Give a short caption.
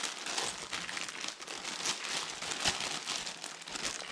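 Thin plastic bag of cardboard jigsaw puzzle pieces crinkling steadily as it is handled and emptied.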